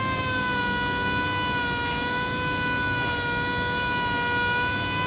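Orbital sander running while sanding a bumper cover: a steady high whine that wavers slightly in pitch.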